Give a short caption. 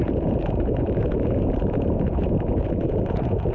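Heavy rain hitting a car's roof and windshield, with tyre hiss on the flooded road and engine rumble, heard from inside the car.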